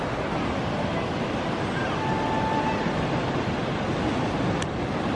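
Indian Ocean surf breaking and washing over a shallow reef shelf: a steady rush of wave noise, with one brief click about four and a half seconds in.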